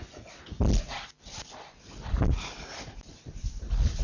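A whiteboard being wiped clean with a hand-held duster: rubbing and squeaking strokes on the board, with two louder strokes about one and two and a half seconds in.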